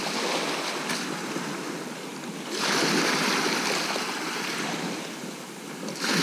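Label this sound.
ocean waves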